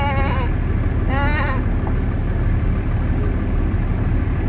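A goat bleating twice, two short wavering calls about a second apart, over the steady low rumble of the vehicle's engine.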